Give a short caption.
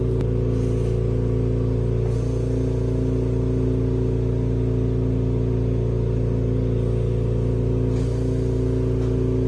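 A Smith Little Torch micro torch flame burning steadily with a constant hiss and hum while it heats a brass saxophone key guard for silver soldering.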